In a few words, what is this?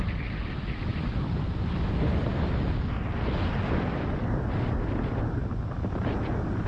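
motorcycle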